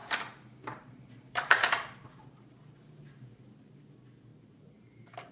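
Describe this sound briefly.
AA batteries being handled and pushed into the plastic battery compartment of a Neewer NW-561 speedlite flash: sharp clicks and rattles.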